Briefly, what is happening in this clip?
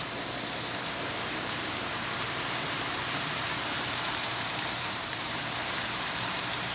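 Model freight train rolling past on a layout.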